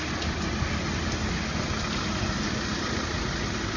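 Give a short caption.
Steady patter of water spraying and dripping inside a Belanger Freestyler rollover car wash, over a low steady rumble.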